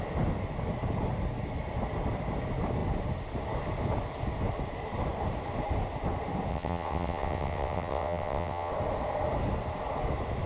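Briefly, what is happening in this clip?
Madurai–Chandigarh Superfast Express running at speed, heard from on board beside the coach: a steady rumble of wheels on the rails, with wind on the microphone.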